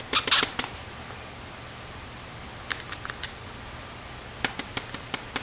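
Sharp plastic clicks from tapping on a TV remote control, in irregular groups like morse-code keying: a quick cluster just under a second in, a few more around three seconds, then a run of about seven taps near the end.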